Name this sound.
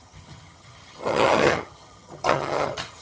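K'nex pieces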